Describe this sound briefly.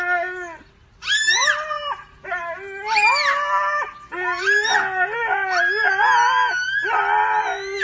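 A husky howling in long, drawn-out notes that rise and fall in pitch, with a young child's voice howling along; the two voices overlap for much of the time, with short breaks between calls.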